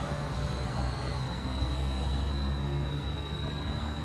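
Street traffic: a steady low engine rumble, with a thin high whine held above it.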